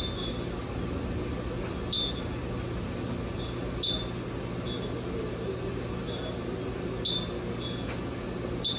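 Short high chirps from a night-calling animal, one every second or two, each with a sharp start and a brief trailing note. Fainter answering chirps fall in between, over a steady low background hum.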